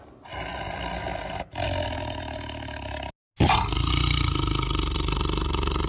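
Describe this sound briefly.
A large animal roaring.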